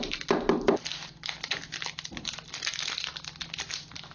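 Snack wrapper crinkling and tearing as it is pulled open by hand, with a few heavier handling knocks in the first second.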